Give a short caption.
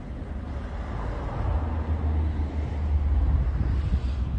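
Outdoor ambience: wind buffeting a phone's microphone with a fluctuating low rumble, over a hiss of road traffic.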